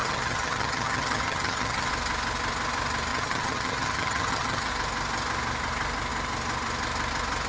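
Wheel loader's diesel engine idling steadily, with a steady high whine over the low rumble.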